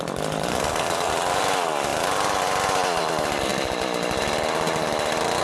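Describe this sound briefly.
Ice Master gas-powered ice auger's two-stroke engine running. It starts at idle.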